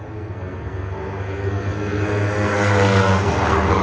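400 cc sport production racing motorcycles running on the circuit, their engine note growing louder as they approach and loudest about three seconds in.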